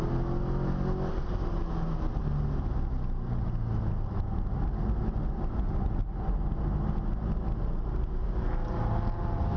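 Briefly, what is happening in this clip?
Chevrolet C5 Corvette's V8 heard from inside the cabin at speed on a race track, the engine note repeatedly climbing under acceleration and falling away between corners, over constant road and wind noise.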